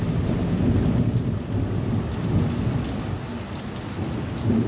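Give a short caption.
Thunderstorm: steady rain falling, with long rolls of thunder.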